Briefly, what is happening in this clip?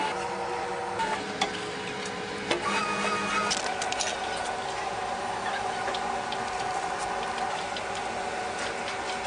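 Steady mechanical whirring of a kitchen machine motor with a constant hum, broken by a few brief clicks and knocks.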